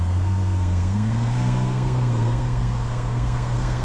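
Toyota 2KD four-cylinder turbodiesel in a tuned Innova running under way, heard from inside the cabin; its pitch steps up about a second in and then holds steady.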